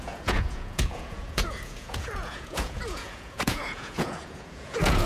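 Heavy punches landing in a movie fistfight: a series of separate hard blows, roughly one every half second to a second, the last and loudest near the end.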